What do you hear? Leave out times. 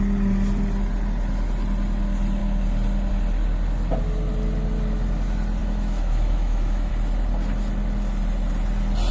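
Backhoe loader's diesel engine running under hydraulic load.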